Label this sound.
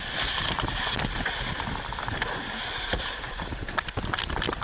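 sailcloth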